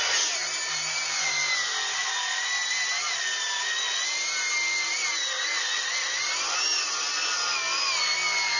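Craftsman V20 brushless cordless 7-1/4-inch circular saw ripping along the grain through thick lumber: a steady, high motor and blade whine that wavers in pitch as the blade loads, dipping briefly near the end. The saw keeps its power and pushes through the cut without stalling.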